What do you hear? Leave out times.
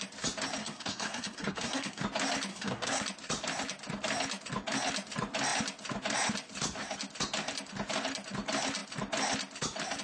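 1911 Langwill Bros 5 hp stationary engine running steadily, with a fast, even mechanical clatter from its moving parts.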